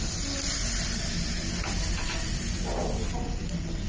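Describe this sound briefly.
Liquid nitrogen poured into a plastic cup of frozen iced-tea cubes, sizzling and hissing as it boils off.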